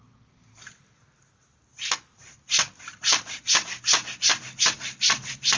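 Plastic pump-action water gun being pumped: a rapid, even run of scratchy plastic strokes, about two to three a second, starting about two seconds in.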